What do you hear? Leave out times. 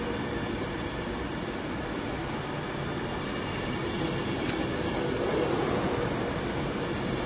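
Alstom Class 390 Pendolino electric train rolling past at low speed as it departs, a steady rumble of wheels on rails with a constant hum.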